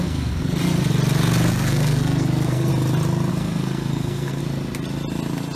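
A motorcycle engine running close by, loudest about one and a half seconds in and then slowly fading.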